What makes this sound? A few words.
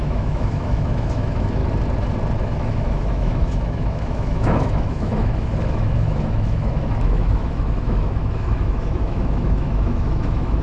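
boat engine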